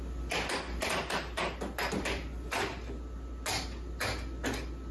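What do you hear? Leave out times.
Air hockey puck and mallets clacking in a rally: irregular sharp clacks as the mallets strike the puck and the puck rebounds off the table's rails.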